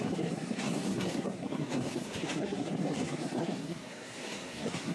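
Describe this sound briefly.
Passenger train coach running along the track: a steady rumble of the wheels on the rails with irregular clicking and clattering, heard through an open coach window.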